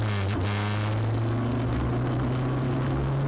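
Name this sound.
motorcycle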